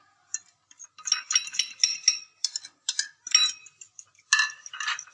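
Metal fork clinking and scraping against a ceramic plate and a glass bowl in quick, irregular runs of clicks, as spices are pushed off the plate into raw eggs.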